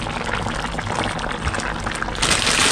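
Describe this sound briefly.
A pot of steamed tilapia and vegetables simmering in broth, with a steady bubbling and sizzling.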